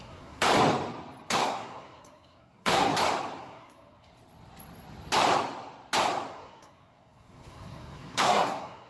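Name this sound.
handgun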